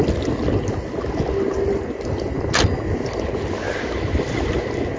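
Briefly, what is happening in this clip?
Water lapping and sloshing against the hull of a small fishing boat, an uneven low rumble with no engine running.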